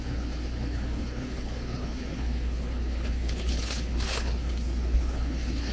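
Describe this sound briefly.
Convenience-store room tone: a steady low hum with scattered crinkling and crackling.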